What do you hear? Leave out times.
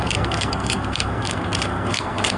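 Small irregular metal clicks and ticks as a precision screwdriver turns out the handle screws of a QSP Daeva folding knife, over a steady low hum.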